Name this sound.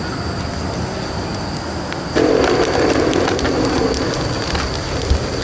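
campfire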